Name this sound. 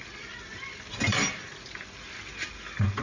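mortar and pestle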